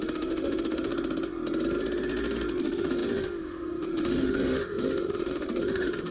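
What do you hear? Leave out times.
A 1983 Maico 490's single-cylinder two-stroke engine running as the dirt bike is ridden, holding a fairly steady engine speed and dipping briefly a few times, with frequent clattering from the bike.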